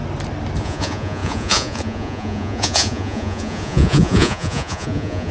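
Handling noise from a phone on a selfie-stick grip: a couple of sharp clicks, then a short burst of knocks as the rig is swung around, over a steady low hum.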